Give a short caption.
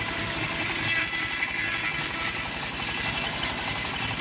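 Home-built band sawmill running steadily, its blade ripping a length of acacia log.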